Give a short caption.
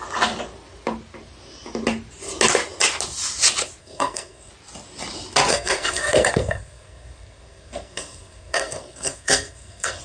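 Scattered faint clicks, taps and rustles at irregular intervals.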